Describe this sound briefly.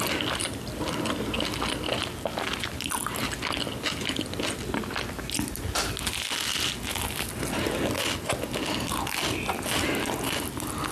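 Close-miked chewing of a grilled toasted-bread sandwich filled with crispy fried onion bhajiya, with many irregular sharp crunches.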